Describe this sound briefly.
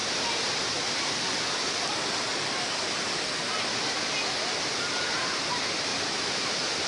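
River water rushing steadily over a low weir, with faint, distant voices of people in the water.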